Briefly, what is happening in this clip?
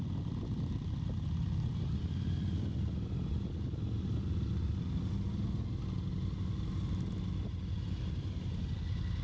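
Wind rush and engine noise from riding a Honda ADV 150 scooter among a group of motorcycles.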